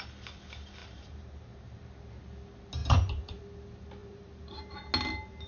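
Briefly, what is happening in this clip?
Hard objects being handled and set down: a few light clicks.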